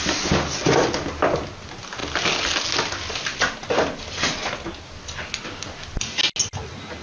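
A video doorbell camera's own microphone recording: a steady hiss with scattered rustles and knocks as a person moves and handles things right at the door. The hiss drops away about six seconds in.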